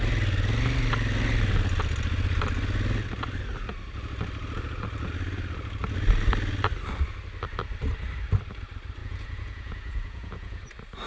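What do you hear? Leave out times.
Honda Africa Twin's parallel-twin engine revving up and down under load as the bike climbs a rough, rocky trail, with clattering and scraping from the rocks and roots.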